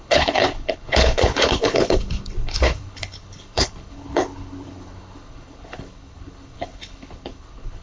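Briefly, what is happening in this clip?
Snap-on plastic lid being pressed down around the rim of a plastic tub by hand.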